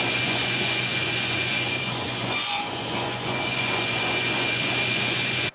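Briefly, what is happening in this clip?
Homemade table saw running, with a steady hum and a high whine, its blade cutting through small pieces of wood a few times along the way.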